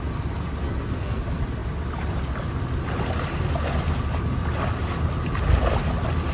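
Low wind rumble on the microphone over flowing stream water, with water splashing as a Kodiak brown bear wades and paws through the shallows after fish. The splashing starts about three seconds in and is loudest near the end.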